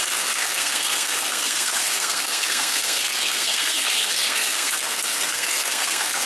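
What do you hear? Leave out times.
Steady hiss of running water, like a trickling stream, holding even throughout.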